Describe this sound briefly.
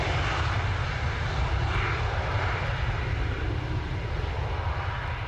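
Boeing 737 MAX 8-200's CFM LEAP-1B jet engines spooling up to takeoff thrust.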